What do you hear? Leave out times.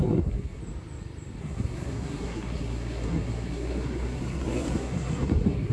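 A road vehicle on the move: a steady low rumble of engine and road noise.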